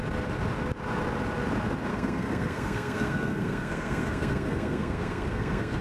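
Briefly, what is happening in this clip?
Motorcycle engine running steadily at highway cruising speed, nearly buried under the loud rush of wind over the microphone.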